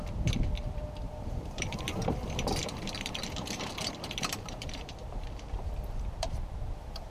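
Golf cart running over rough grass with a low rumble and a scatter of light clicks and rattles. It comes to a stop with a single click near the end.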